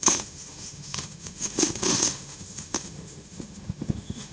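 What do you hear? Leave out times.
A hand crumbling slate-pencil powder over a sheet of paper: irregular rustling and crinkling of the paper with small gritty clicks.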